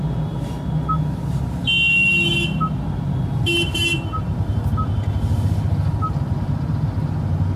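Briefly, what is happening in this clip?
Vehicle horns honking over a steady low traffic rumble.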